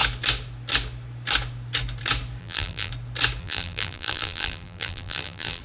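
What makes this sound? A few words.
typewriter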